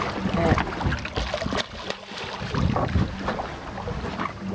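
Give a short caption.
Water splashing irregularly as a large skate thrashes at the surface beside the boat, over a steady low hum and wind on the microphone.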